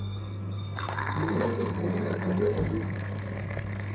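Hot tea pouring from a stainless-steel flask dispenser into a paper cup. The pour starts with a click about a second in and then runs as a steady splashing stream.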